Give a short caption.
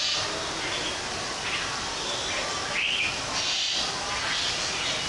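Outdoor ambience with birds calling now and then.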